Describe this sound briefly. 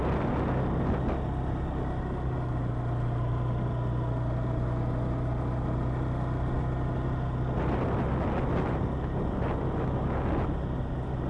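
Quad bike engine running steadily while riding along a gravel dirt track, a constant low hum with a loud rushing noise over it.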